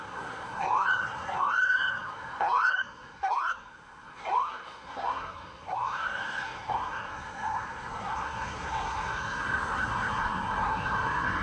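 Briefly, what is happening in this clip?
FDNY fire apparatus siren wailing through traffic, its pitch snapping up again and again and sliding slowly back down each time.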